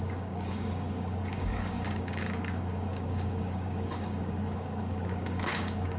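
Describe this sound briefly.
Crumbled feta cheese being sprinkled by hand over a bowl, heard as soft rustles and light taps from handling the cheese and its container.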